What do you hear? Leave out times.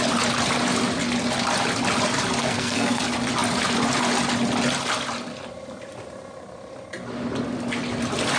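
Wash tub of a Kuppet twin-tub portable washing machine agitating a load of towels: motor hum and water sloshing.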